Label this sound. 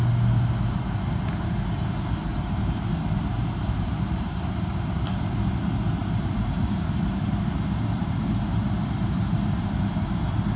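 jet engine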